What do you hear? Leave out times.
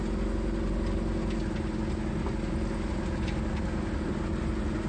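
Truck engine running at a steady pitch while the truck drives slowly, heard from inside the cab.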